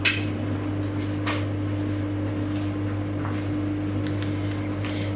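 Samsung WW10N645RBW front-loading washing machine spinning: a steady low hum with a thin steady higher tone, with no shaking or knocking now that its levelling feet have been adjusted. A few short clicks come through, one about a third of half a second in and a couple near the end.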